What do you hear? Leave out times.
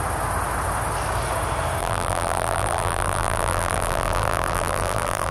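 Insects, crickets or bush crickets, chirring in a high, steady, finely pulsing chorus throughout. It sits over a continuous rush of outdoor background noise with a low wind rumble.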